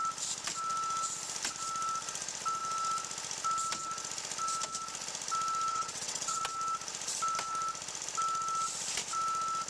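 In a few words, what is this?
lift alarm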